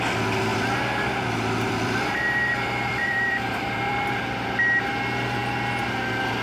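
Engine of a rail-bound maintenance-of-way track machine running steadily as the machine travels along the track. Its warning alarm gives three short high-pitched beeps between about two and five seconds in.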